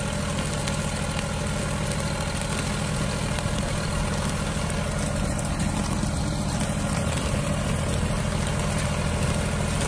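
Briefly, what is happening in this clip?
Zetor 5011 tractor's three-cylinder diesel engine running steadily under load while pulling a two-furrow plough, loud and close as if heard from the cab.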